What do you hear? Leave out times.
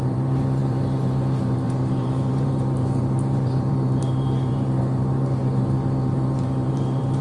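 A steady low electrical hum with evenly spaced overtones, unchanging throughout, with a few faint light clicks.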